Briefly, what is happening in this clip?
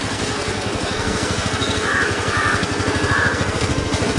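Street noise heard from a moving vehicle: heavy wind buffeting on the microphone over a running engine, with a few short horn toots.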